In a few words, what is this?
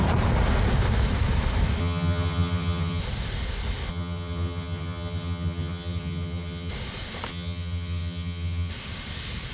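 firework shell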